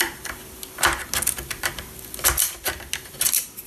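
Irregular light clicks and ticks of a small screwdriver working against the hard plastic chassis of a Roborock S7 robot vacuum, levering at a small metal clip, with a few sharper clicks about a second in and in the second half.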